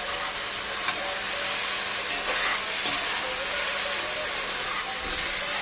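Chunks of meat sizzling steadily in hot oil in a kazan, stirred with a metal skimmer that gives a few light clicks against the pot.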